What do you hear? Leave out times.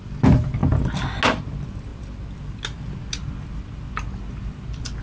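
A drink poured from a bottle into a small glass.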